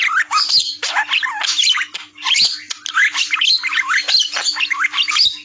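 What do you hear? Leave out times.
Male budgerigar chattering nonstop close to the microphone: a fast, unbroken jumble of chirps, squawks and clicks.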